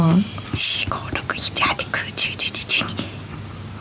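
A voice trails off, then a man whispers under his breath, counting through a sum in his head; it fades to near silence near the end.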